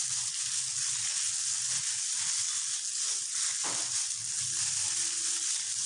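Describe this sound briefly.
Gloved hand kneading raw chicken pieces in a chopped chili marinade in a stainless steel bowl: continuous wet squishing and crinkling of the thin plastic glove.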